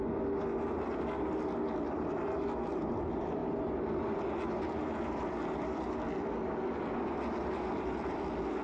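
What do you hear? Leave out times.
NASCAR Cup Series stock cars' V8 engines running at race speed around the oval: a loud, steady, continuous engine sound from the field, with no single pass standing out.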